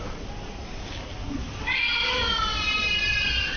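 A newborn baby girl gives a faint, high-pitched squeal or whimper about halfway through, held for about two seconds.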